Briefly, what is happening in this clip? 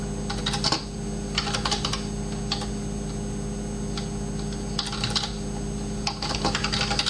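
Typing on a computer keyboard: quick runs of key clicks with short pauses between them, over a steady low hum.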